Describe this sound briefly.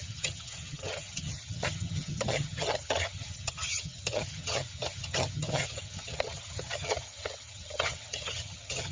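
Chopped onions sizzling in hot groundnut oil in a clay pot, with a metal spatula scraping and clicking against the pot as they are stirred and sautéed.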